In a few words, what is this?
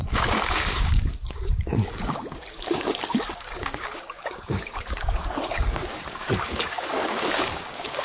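water splashing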